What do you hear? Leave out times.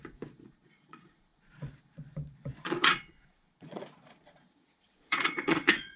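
Metal parts of a brushcutter's blade mount (steel cutting blade, washers, retaining cup) and a spanner clinking and knocking on a wooden workbench as the blade is fitted to the gearhead, in irregular clusters.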